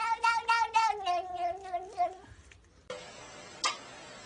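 A tabby cat gives one long, wavering meow of about two and a half seconds that dips slightly in pitch at the end. After it comes a steady hiss with two sharp clicks.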